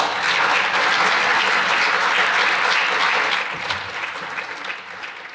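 Audience applauding. It starts suddenly and dies away gradually over the last few seconds.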